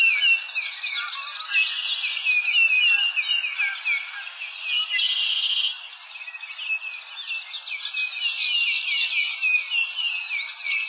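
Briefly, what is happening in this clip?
A dense chorus of many small birds chirping and twittering, with quick overlapping calls that never pause.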